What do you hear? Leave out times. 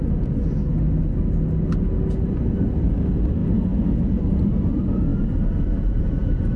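Airbus A320's CFM56 engines and rolling gear heard from inside the cabin while taxiing: a loud, steady low rumble.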